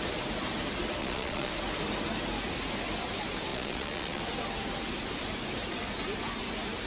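Steady rushing of water from a staged flash-flood special effect, pouring out of pipes and cascading down artificial rock.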